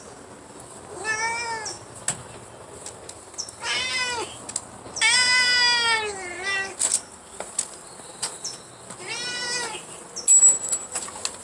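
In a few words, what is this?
cat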